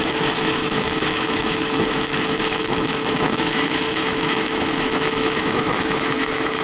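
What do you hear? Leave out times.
Stick-welding arc of an ENi55 (ENiFe-CI, 55% nickel) cast iron electrode crackling steadily while beads are run on cast iron, with a steady low hum underneath.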